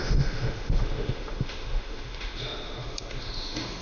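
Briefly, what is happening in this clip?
Futsal ball being kicked and bouncing on a wooden indoor court.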